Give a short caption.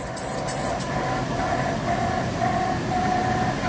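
Hankook Protec 9-NC CNC lathe running.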